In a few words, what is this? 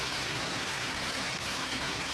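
firework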